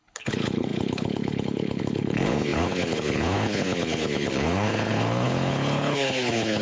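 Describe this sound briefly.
Vintage Alpina Pro 120 two-stroke chainsaw (120cc) starting with a short burst, falling silent.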